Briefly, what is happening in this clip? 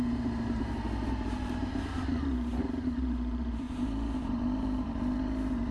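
Yamaha R6 inline-four engine through an SC Project aftermarket exhaust, riding.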